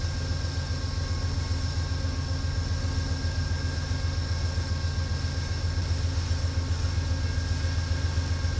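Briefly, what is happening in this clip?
Amtrak diesel passenger locomotives standing and idling: a steady low engine rumble with a constant high whine over it.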